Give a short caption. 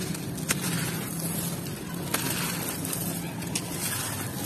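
Hands scooping, crushing and pouring dry gritty sand and gravel, with grit trickling and crunching through the fingers and a few sharp clicks of small stones. A steady low hum runs underneath.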